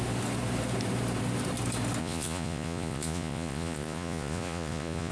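Steady low mechanical hum from a large party fishing boat's running machinery, engine or generator, with a few faint handling clicks.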